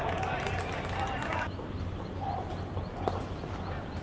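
Cricket players shouting on the field as the batsmen set off on a run, with the calls stopping a little under two seconds in, followed by one sharp knock about three seconds in.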